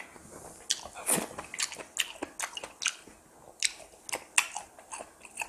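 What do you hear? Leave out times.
Close-miked eating.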